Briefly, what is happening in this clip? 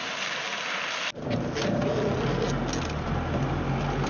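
1987 Mercedes-Benz G-Wagen 240 GD's diesel engine pulling through the gears of its manual gearbox, its note rising several times under acceleration, together with loud wind and road noise. The sound comes in three cut-together stretches, the first mostly wind and road noise.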